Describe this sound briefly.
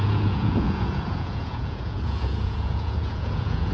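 Heavy diesel trucks driving past, engines pulling through the gears with rising pitch.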